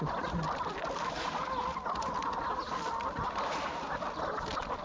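A large flock of white Lohmann Sandy laying hens clucking and chattering together, a steady mass of calls with many small scattered ticks.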